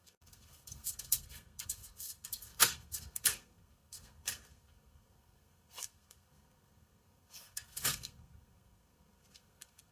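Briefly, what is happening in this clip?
A small dog playing with a strawberry toy on a hardwood floor: scattered taps and clicks of claws and the toy on the boards.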